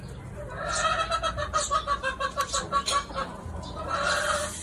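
Chicken clucking: a quick run of repeated clucks, about five a second, then one longer call near the end.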